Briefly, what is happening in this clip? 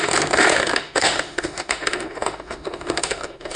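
Repeated plastic clicks and clacks of a Buzz Bee Toys bolt-action toy dart blaster being handled and its bolt cocked.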